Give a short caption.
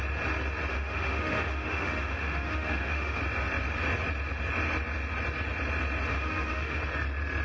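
Ultralight aircraft in flight: the engine and propeller make a loud, steady drone with a deep hum under it.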